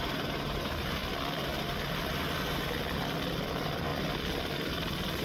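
Airbus AS350-type light helicopter hovering low and close: the steady beat of its rotor blades over the rush of its turbine, holding even throughout.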